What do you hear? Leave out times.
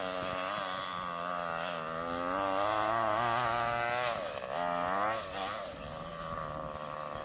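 Small nitro glow-fuel engine of an RC truck revving up and down as it drives.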